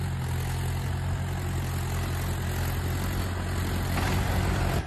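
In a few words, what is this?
tractor engine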